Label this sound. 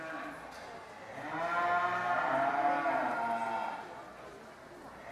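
cattle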